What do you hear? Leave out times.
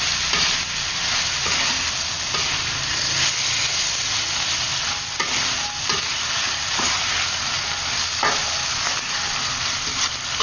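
Green mussels in oyster sauce with chili, tomato and spring onion sizzling in an aluminium wok as they are stir-fried with a metal spatula, the dish nearly cooked. A steady frying hiss runs throughout, with a few sharp clicks of the spatula against the pan.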